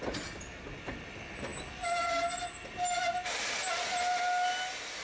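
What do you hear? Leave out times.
JS class 2-8-2 steam locomotive at work in the yard: clanking and knocking over a low rumble.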